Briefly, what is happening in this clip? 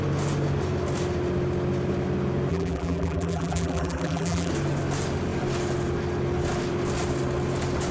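Dennis Trident 2 bus's Euro 2 diesel engine with its ZF four-speed automatic gearbox, heard from inside the saloon.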